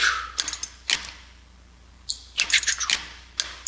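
Computer mouse button clicks: a scattered series of short, sharp clicks, some in quick pairs like double-clicks opening folders.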